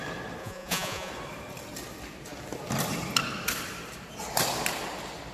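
Badminton rally in men's doubles: rackets hit the shuttlecock with sharp smacks, half a dozen hits a second or so apart, mixed with thuds of players' feet landing on the court floor.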